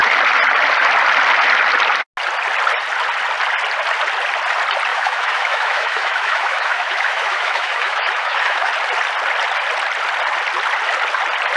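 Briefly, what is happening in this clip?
A small stream running over stones: a steady rush of water.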